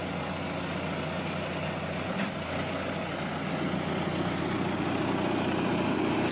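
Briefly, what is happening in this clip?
Skid steer loader running while plowing snow.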